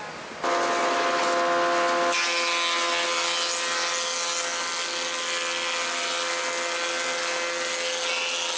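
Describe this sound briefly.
Woodworking planers in use.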